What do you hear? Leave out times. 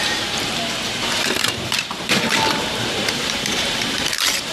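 Kitchen clatter: irregular clinks and knocks of dishes and metal utensils.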